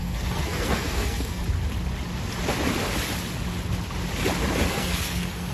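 Wind buffeting the microphone, a steady low rumble, with choppy water lapping in faint surges every second or so.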